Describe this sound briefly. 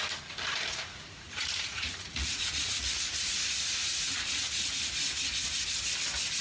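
A hand rubbing quickly back and forth over a sheet of paper laid on a wet monotype print, taking off the excess ink.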